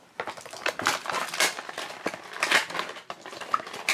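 A small cardboard candy box being torn open and handled: a run of irregular crackles and crunches.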